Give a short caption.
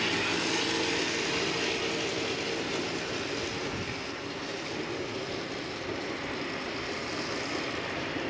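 A passing vehicle.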